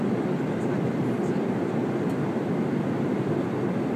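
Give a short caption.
Steady cabin noise of a jet airliner in flight: an even, unbroken rush of engines and airflow.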